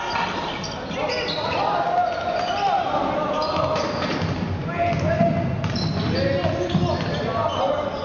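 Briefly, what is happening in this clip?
Basketball being dribbled on a hardwood court, with repeated bounces, amid voices of players and spectators echoing in a large hall.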